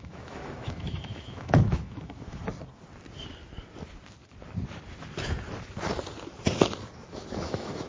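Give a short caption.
Irregular clicks, knocks and rustling of gear being handled at a pickup's camper shell side window, with footsteps on dry ground. Several sharper knocks stand out.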